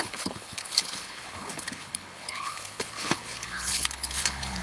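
Clicks, knocks and rustling as gear is handled in a car boot. In the last second or two a low car engine hum comes up underneath, its pitch rising slightly.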